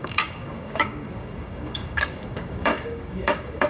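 Scattered sharp metallic clicks and clunks of a long breaker bar and socket on a BMW B58 camshaft's VANOS central bolt as the tight bolt is cracked loose.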